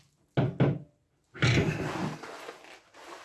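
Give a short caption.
A heavy alder log being handled and fitted onto a wood lathe: irregular thuds and knocks, with a few longer scraping, rustling stretches of bark against wood and metal.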